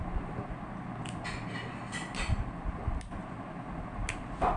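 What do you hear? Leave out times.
Kitchen utensils clicking and tapping at irregular intervals during food preparation, over a steady background hum.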